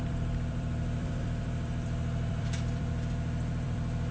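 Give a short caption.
Engine of an aerial lift idling steadily, a low even hum.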